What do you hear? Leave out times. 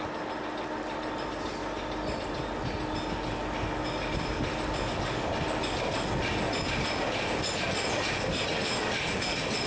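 LMS Jubilee class 4-6-0 steam locomotive running slowly through station pointwork towards the listener, hissing steam.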